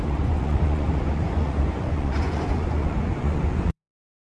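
Steady city traffic rumble outside a station at night, with a brief swell of hiss about two and a half seconds in; it cuts off suddenly near the end.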